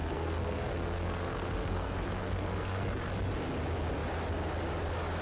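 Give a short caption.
Sport motorcycle riding at road speed, with the engine's steady tone under heavy wind rushing and buffeting over the rider's camera.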